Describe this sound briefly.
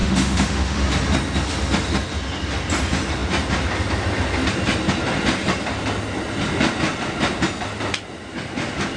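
Amtrak passenger train passing.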